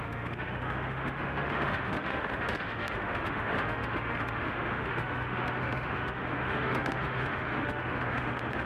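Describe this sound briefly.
Yamaha TDM parallel-twin motorcycle engine running at a steady cruise, its pitch shifting slightly now and then, under heavy wind rush on the microphone.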